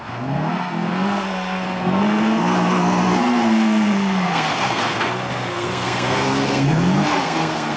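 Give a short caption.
Renault Clio rally car engine revving hard, its pitch climbing and dropping over and over through gear changes and lifts.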